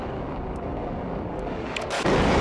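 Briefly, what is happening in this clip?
A loud, dense roar of noise with no clear tune or pitch and a few sharp clicks.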